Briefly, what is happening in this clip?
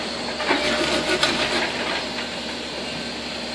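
Sumitomo SH120 hydraulic excavator running while its boom, arm and bucket are worked and the upper structure swings: a steady engine hum with a hydraulic tone that comes and goes in spells as the controls are moved, and many sharp metallic knocks and clicks.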